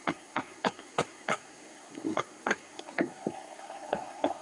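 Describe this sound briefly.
A hatchet chops into a freshly cut green-wood stick, shaping a mallet handle.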